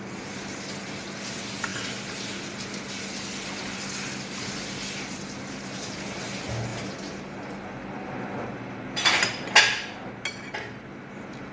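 Water running steadily for about seven seconds and then stopping, followed by a metal spoon and fork clinking against a plate a few times.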